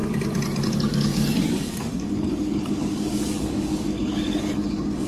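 Radio-controlled scale crawler trucks driving, their motors and gears making a steady low hum that steps up in pitch about two seconds in.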